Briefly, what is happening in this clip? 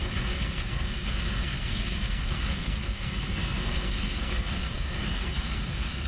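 Steady wind rush on the microphone and road noise from a Kawasaki Ninja H2 cruising at motorway speed, its engine running at a constant pace underneath with no revving.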